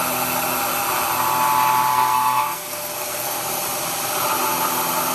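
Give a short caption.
CNC-converted Bridgeport milling machine cutting hot-rolled steel with a half-inch three-flute carbide end mill, a steady cutting whine and hiss.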